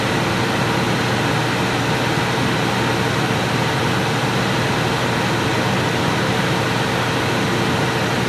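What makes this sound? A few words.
fan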